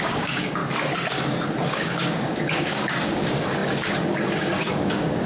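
Bare feet splashing and sloshing through a few centimetres of floodwater on a tiled floor, in irregular short splashes over a steady watery hiss.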